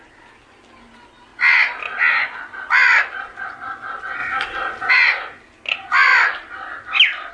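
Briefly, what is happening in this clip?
House crows cawing. There is one short caw early.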